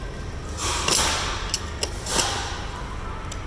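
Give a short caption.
Utility knife blade scraping and slicing through clear packing tape on a cardboard box: an irregular string of short scrapes and sharp clicks.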